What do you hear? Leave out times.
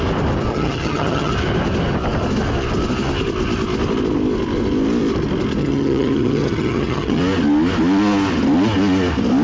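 Yamaha YZ250 two-stroke dirt bike engine being ridden, its pitch rising and falling again and again as the throttle is worked.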